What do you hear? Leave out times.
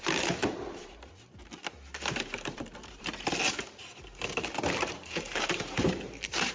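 White polystyrene foam packing insert being pried and pulled apart by hand, giving irregular bursts of crackling and scraping.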